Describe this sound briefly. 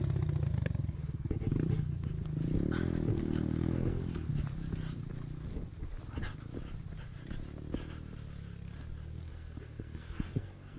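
Kawasaki KLX 140L single-cylinder four-stroke engine idling loud and close.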